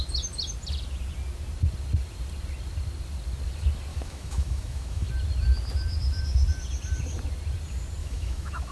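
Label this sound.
wild turkey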